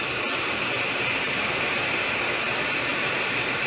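Steady hiss of a long vape draw: air pulled through the atomizers while the coils fire, two vapers drawing at once.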